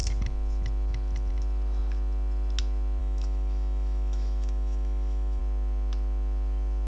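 Steady electrical mains hum with a long series of overtones, with a few faint sharp clicks over it.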